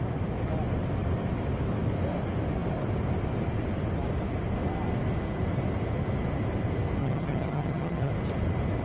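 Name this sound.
ambient noise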